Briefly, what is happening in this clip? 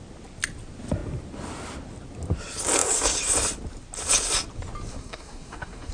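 Close-miked eating of udon noodles.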